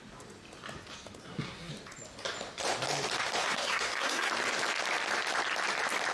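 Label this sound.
applause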